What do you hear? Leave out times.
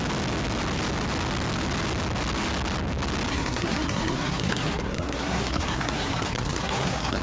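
Loud, steady engine drone with wind rushing on the microphone at high speed.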